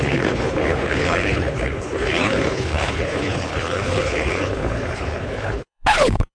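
Supercross dirt bike engines buzzing and revving around the stadium track, echoing in the stands, cut off abruptly about five and a half seconds in. A short, loud sound with a falling pitch follows, then silence.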